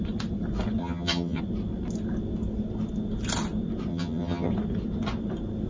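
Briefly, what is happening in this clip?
Close-up mukbang eating sounds: bites and chewing of a tortilla-crust pizza topped with nuts, with scattered sharp clicks and knocks of dishes.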